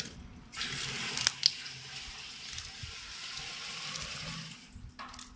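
Plastic gel pouches crinkling and clicking as hands rummage through a pile of them, over a steady hiss that lasts about four seconds and stops shortly before the end, with a low machine hum underneath.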